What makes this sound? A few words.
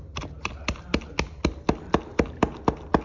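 mortar and pestle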